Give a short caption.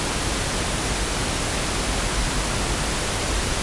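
Steady hiss of background noise on the narration recording, with no other sound.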